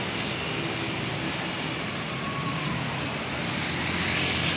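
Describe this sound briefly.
Steady road traffic noise: passing vehicles' engines and tyres.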